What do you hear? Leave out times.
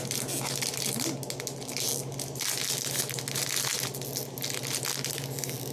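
Small plastic packet crinkling and crackling as fingers pinch and work it open, in short bursts with brief pauses between them.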